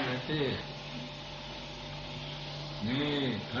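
A man's voice says a word at the start and speaks again near the end. In the pause between, a steady low hum with a faint hiss keeps going: the background noise of the sermon recording.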